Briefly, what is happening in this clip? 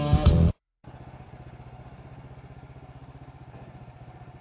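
Woodland Mills HM126 sawmill's gasoline engine running steadily.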